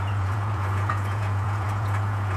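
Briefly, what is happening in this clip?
Steady low hum with a faint hiss behind it and a few faint ticks.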